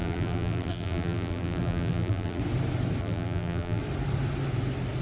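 Mitsubishi Fuso truck's diesel engine running with a steady low drone as the truck comes down a steep grade. A short hiss comes about a second in.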